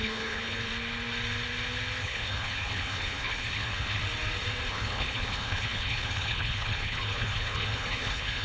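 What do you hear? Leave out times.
Formula Yas 3000 race car running at speed under a loud, steady rush of engine and wind noise.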